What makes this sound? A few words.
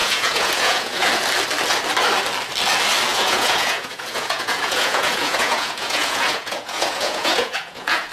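balloons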